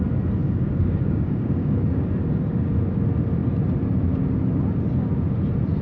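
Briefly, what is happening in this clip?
Steady cabin noise inside an Airbus A320 airliner on approach: engine and airflow noise heard from a window seat over the wing, with a faint steady whine over it.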